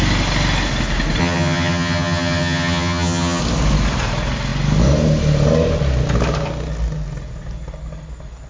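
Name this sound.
car engine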